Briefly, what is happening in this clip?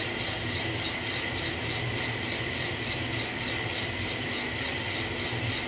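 Coffee roaster running: the cooling tray's motor-driven stirring arms and cooling fan give a loud, steady hum while roasted beans are turned.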